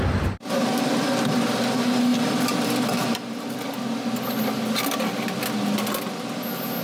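A steady mechanical hum with scattered light knocks and clatters, as of plastic buckets and other things being handled close by. There is a brief abrupt break about half a second in.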